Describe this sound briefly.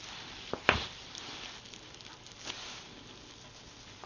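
Handling noises as a wet plaster bandage is wrapped and smoothed around a dog's foreleg: soft rustling and crackling, with a few short knocks.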